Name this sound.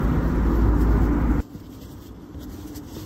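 fabric handling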